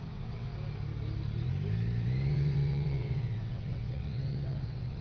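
Race convoy vehicles (team cars and a motorcycle) driving uphill past on a wet road. Their engine notes swell and fade as they go by, loudest about halfway through with a second, smaller pass near the end, over a steady hiss of tyres on wet asphalt.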